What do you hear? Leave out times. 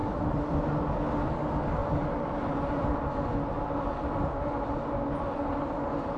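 Steady road noise from a bicycle riding on asphalt: tyres humming on the pavement with wind rushing over the microphone, a constant drone.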